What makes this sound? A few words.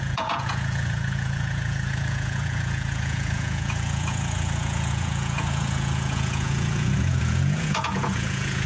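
car engine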